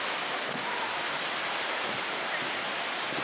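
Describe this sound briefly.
A waterfall's steady rush.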